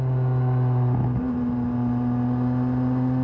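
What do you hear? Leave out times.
Yamaha Tracer 900 GT's inline three-cylinder engine through a LeoVince aftermarket exhaust, under way on the road. Its pitch climbs slowly under throttle.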